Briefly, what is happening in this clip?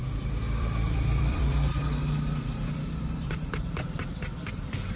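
Low, steady rumble of a car's road and engine noise heard from inside the cabin, swelling and easing a little.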